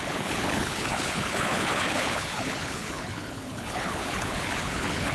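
Small Black Sea waves washing on the beach, with wind buffeting the microphone; the wash swells about two seconds in.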